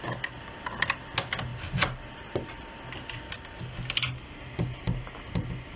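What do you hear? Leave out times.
Scattered light clicks and taps of hands working at a laptop desk: keys, mouse and USB plugs being handled.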